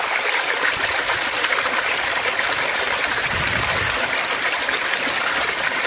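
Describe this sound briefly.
Water flowing and tumbling over rocks in a small irrigation ditch, a steady rushing.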